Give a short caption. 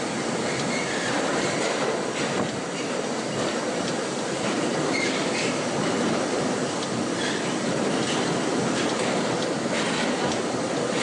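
New York City subway train heard from inside the car, pulling out and running through the tunnel.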